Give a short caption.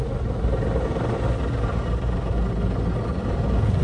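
PDQ Tandem Surfline touchless in-bay car wash heard from inside the car: a steady low machine hum.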